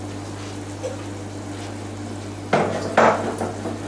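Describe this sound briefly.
Dishes and kitchenware clattering.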